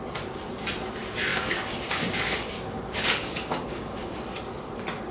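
Pages of a small paperback guidebook being leafed through by hand: a series of short, irregular papery rustles and flicks.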